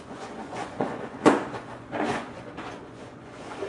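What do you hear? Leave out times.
Sports cards and plastic card holders being handled on a table: irregular clicks, taps and rustles.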